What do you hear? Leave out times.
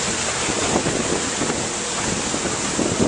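Strong squall wind and rain on a sailing catamaran at sea.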